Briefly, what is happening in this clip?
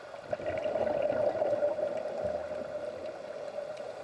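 Underwater sound of scuba regulators.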